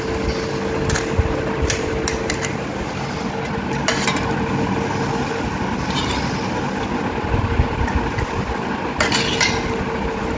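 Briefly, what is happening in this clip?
A few light clinks of a steel spoon against steel bowls and puri shells as pani puri is filled, over a steady background hum.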